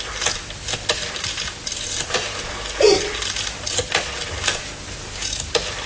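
Telephone being dialled by hand: scattered sharp clicks from the dial, with a brief, louder, muffled sound about three seconds in.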